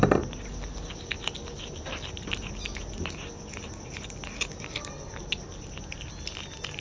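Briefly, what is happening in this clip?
A cat chewing raw meat: quick, irregular wet clicks and smacks.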